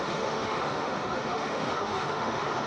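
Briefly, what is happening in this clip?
Borewell drilling rig running steadily while air-drilling: a loud, unbroken machine noise from the rig and its air supply, with rock dust and cuttings blasting out around the turning drill pipe at the well head.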